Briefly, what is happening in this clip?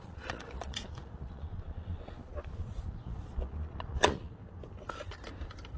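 DeWalt 20V cordless driver running in short bursts as it drives screws through a transducer mounting bracket into an aluminum boat transom.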